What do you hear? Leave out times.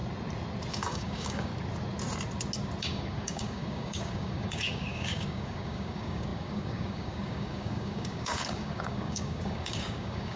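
Set of metal measuring spoons on a ring clinking and jangling as they are handled.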